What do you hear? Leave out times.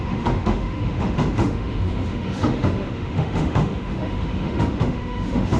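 Southend Pier Railway train running along the pier, heard from inside the carriage: a steady rumble from the wheels on the track, broken by frequent sharp clicks, with a steady whine underneath.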